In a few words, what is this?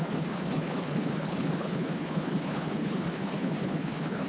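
fishing tackle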